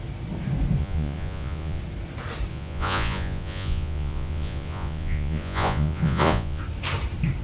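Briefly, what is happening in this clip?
Electric commuter train running, heard from inside the carriage.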